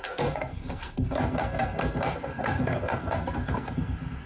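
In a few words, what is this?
plastic case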